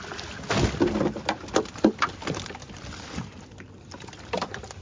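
A netful of fish spilling out of a mesh bag net onto a heap of fish in the boat's hull: many quick wet slaps and patters, loudest in the first couple of seconds, easing off and then picking up again near the end.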